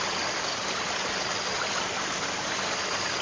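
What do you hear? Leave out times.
Shallow stream rushing out of a culvert and over rocks: a steady, even rush of water.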